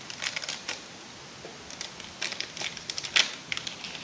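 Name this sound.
plastic bag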